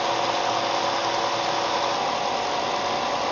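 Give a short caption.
Shop Fox benchtop belt and disc sander running steadily while hardwood coasters are pressed against the moving sanding belt in several passes, each pass adding a gritty hiss over the motor hum.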